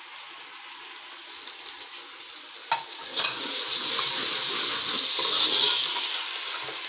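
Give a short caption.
Onions and minced chicken sizzling in hot oil in a metal pot while a steel ladle stirs them, with a few sharp clinks of metal against the pot.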